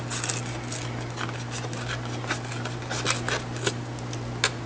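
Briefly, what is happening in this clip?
Patterned paper being torn by hand in small nicks along its edge to distress it: a series of short, crisp little rips and paper crackles, over a steady low hum.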